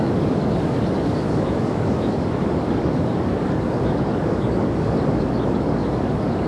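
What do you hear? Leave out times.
Pacific Ocean surf breaking on a sandy beach: a steady, even wash of waves. Many faint, short high chirps run over it throughout.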